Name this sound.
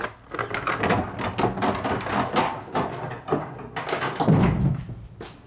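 firewood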